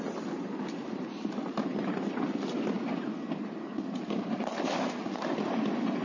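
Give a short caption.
Many fireworks going off at once: a dense, continuous crackle of bursts and pops.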